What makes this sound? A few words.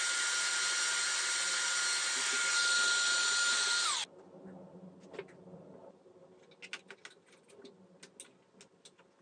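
vacuum cleaner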